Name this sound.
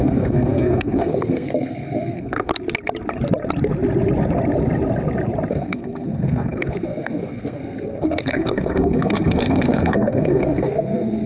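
air bubbles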